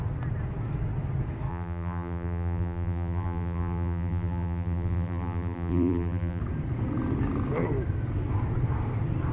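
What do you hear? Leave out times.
Street traffic: the small engines of motorcycle tricycles and motorbikes running and passing, a steady low drone with a few brief louder sounds from passing vehicles.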